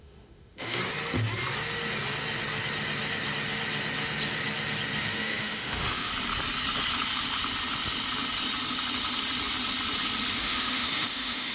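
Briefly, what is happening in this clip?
LEGO medium linear motor driving the plastic gear train of a LEGO Technic Earth-and-Moon orrery: a steady mechanical whirring with gear chatter, a little loud.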